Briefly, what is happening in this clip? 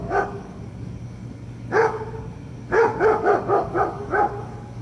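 Dog barking.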